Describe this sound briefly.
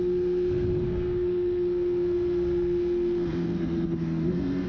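BMW S1000RR's inline-four engine running at a steady highway cruise, its pitch drifting slowly, over a rush of wind.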